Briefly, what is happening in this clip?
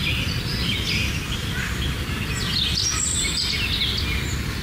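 Several birds singing and calling in overlapping short chirps and trills, faint, over a steady low background hiss.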